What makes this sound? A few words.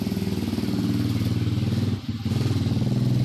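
engine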